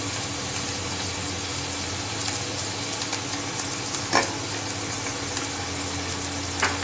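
Chopped onion, capsicum and green chilli sizzling steadily in hot oil in a frying pan, with a short click about four seconds in and a few more near the end.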